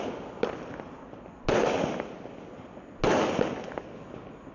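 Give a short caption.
A 49-shot, 0.8-inch consumer fireworks cake firing in a steady sequence.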